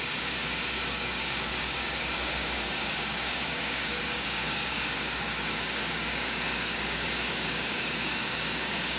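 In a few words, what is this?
band saw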